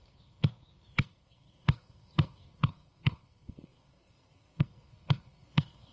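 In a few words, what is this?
hatchet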